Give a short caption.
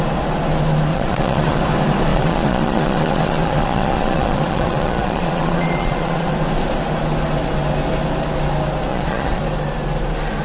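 Scania CL94UB city bus's rear-mounted engine running in a steady low drone, heard from inside the passenger cabin.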